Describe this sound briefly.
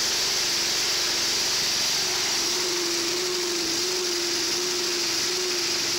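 Small stationary engine running steadily while it spins a rewound Fisher & Paykel Smart Drive washing-machine motor as a generator.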